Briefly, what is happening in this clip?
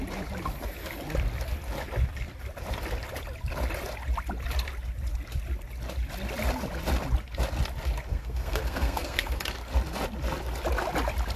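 Hands dipping into shallow lake water and kneading wet carp groundbait in a plastic bag: water trickling and splashing, the bag crinkling in irregular small clicks, over a steady low rumble.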